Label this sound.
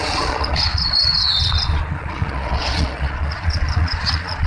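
insect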